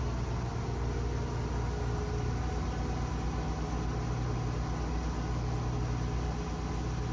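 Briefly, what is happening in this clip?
GE front-loading washing machine spinning a light load of three towels at high speed in its drain-spin cycle.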